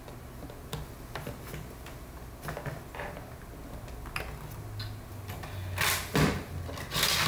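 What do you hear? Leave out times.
Irregular sharp plastic clicks and clatters of a CD being handled and loaded into a laptop's disc drive.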